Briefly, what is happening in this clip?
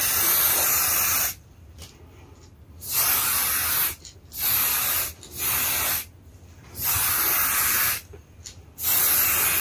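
Aerosol spray-paint can hissing in on-off bursts as blue paint goes onto the lamp shade.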